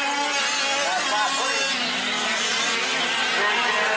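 Several 1/5-scale gas-powered RC off-road trucks racing, their small two-stroke engines revving up and down at different pitches over one another.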